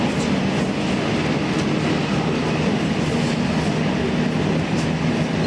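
JR Central 313 series electric train running along the track, heard from inside at the front of the car: a steady rumble of wheels on rail. A low steady hum grows stronger about halfway through.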